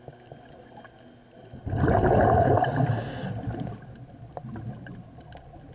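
A scuba diver exhaling through a regulator: one burst of rushing, gurgling bubbles starts about two seconds in and fades out within two seconds, heard underwater through the camera housing. Faint scattered clicks sound before and after it.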